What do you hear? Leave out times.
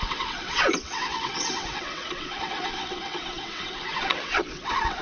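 Spinning rod and reel being handled and cast: a few short, falling swishes and some high squeaks over a steady background hiss.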